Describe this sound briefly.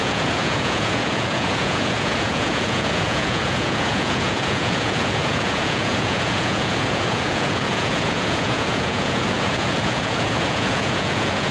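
Water pouring over a weir in full flood: a loud, steady rush of falling water.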